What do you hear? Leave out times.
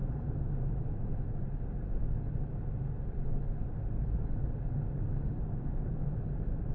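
Car cabin noise while driving on a highway: a steady low rumble of tyres and engine.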